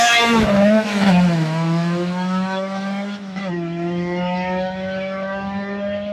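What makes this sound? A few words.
race car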